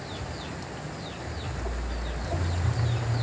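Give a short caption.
Steady hiss of light rain falling, with small birds chirping again and again throughout and a few low rumbles.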